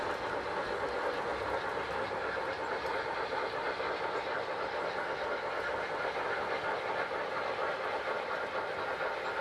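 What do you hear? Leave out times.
O-scale model train running on its track, with a steady rolling clatter of wheels and motor.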